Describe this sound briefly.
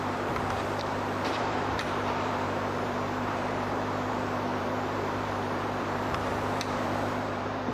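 Steady hiss with a low electrical mains hum running under it, and a few faint clicks scattered through.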